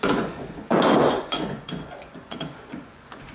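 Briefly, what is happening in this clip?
Hammer blows on a steel punch driving a worn-out bearing out of a Cub Cadet mower deck spindle housing held in a vise. Runs of rapid blows come with pauses between them.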